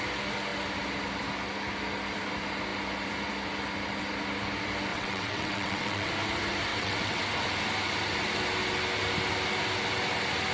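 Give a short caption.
Table saw motor running steadily at speed, spinning a disc of thick paper fitted in place of the saw blade, free-running with nothing being cut.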